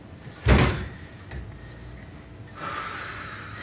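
A single dull thump just under a second in, like a hand or body striking the table or stage, then a breathy rushing sound near the end.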